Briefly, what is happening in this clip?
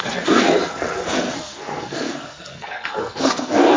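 Two tigers roaring and growling at each other in a fight.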